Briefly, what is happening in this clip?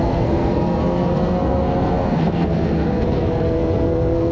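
BMW S1000RR inline-four engine running at speed through a series of bends.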